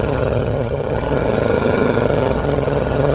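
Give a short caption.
BMW G 310 GS motorcycle's single-cylinder engine running at low revs as the bike rolls slowly over a rough dirt track.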